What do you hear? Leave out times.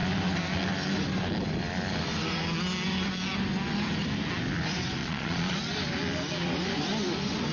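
85 cc two-stroke motocross bikes running on the track, engines revving up and down so the pitch keeps rising and falling over a steady drone.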